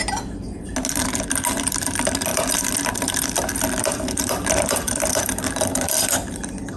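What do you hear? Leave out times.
Clinks of glass or dishes, four separate knocks.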